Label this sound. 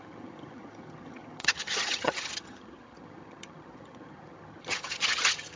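paper wrapper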